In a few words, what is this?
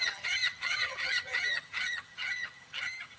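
gull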